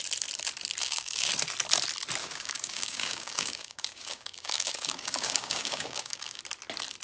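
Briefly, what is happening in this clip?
Small crinkly plastic wrapper around a toy accessory being worked open by hand, with rapid irregular crackling and a few louder snaps.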